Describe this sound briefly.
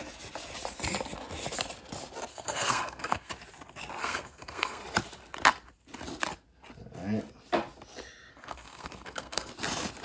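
Cardboard box and clear plastic tray of a diecast model truck being handled and unpacked.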